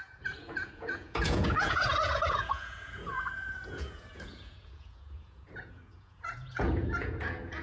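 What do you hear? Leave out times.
Farmyard poultry calling.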